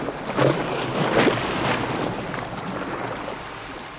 Lisbon, Portugal - Waves - World Listening Day 2015 - H2O
World Listening Day 2015 - waves splashing on water near Cais do Sodré harbour, Lisbon. Recorded in MS stereo with a Shure VP88 and a Tascam dr70-d.
Lisboa, Portugal, 19 July 2015, ~02:00